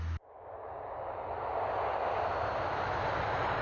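Steady rushing road and wind noise from a vehicle travelling on a freeway, swelling over the first couple of seconds and then holding. It follows a low street-traffic hum that cuts off abruptly under half a second in.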